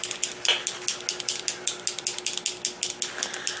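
A LipSense liquid lip colour tube being shaken by hand, making a fast, even rattle of about eight clicks a second over a faint steady hum. The shaking mixes the colour particles back through the alcohol they are suspended in before application.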